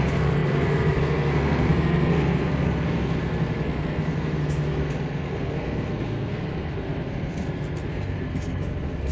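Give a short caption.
Diesel engine of a 1985 Mercedes-Benz O405 city bus, heard from inside while riding.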